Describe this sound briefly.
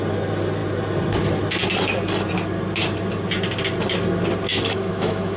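Irregular sharp clicks and clinks of hard objects being knocked and handled, about eight of them.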